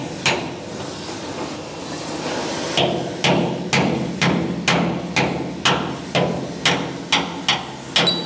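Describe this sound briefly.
Hand hammer striking a steel wedge driven into a welded dog clamp, forcing a steel hull plate up into line.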